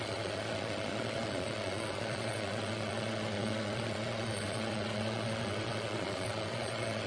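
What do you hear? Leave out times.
Rockwell Delta toolmaker surface grinder running with its wheel on a balanced SOPKO hub, giving a steady, smooth hum as light passes are made across the work toward spark-out.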